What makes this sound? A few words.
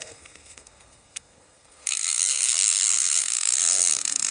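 fishing reel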